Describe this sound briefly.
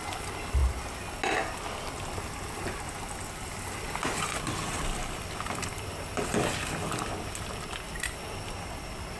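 Chicken-feet soup at a rolling boil in an aluminium pot, bubbling steadily. A few sharp knocks stand out over it.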